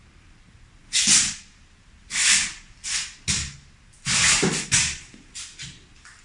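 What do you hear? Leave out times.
Footsteps scuffing on a dusty tiled floor: a series of about ten uneven, short scrapes and steps.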